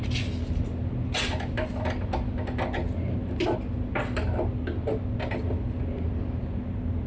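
Scattered light clicks and taps of a hand handling the rubber antennas on a 64-port SMS modem's metal case, the sharpest about one and a half seconds in, over a steady low hum.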